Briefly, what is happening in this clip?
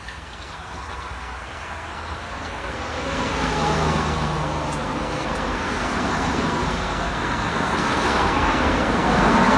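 A car passing on the road.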